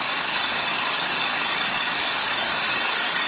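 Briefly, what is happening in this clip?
Trauma helicopter of the Eurocopter EC135 type running on the ground, its turbines giving a steady high whine over the rush of the turning rotor, with no change in pitch or level.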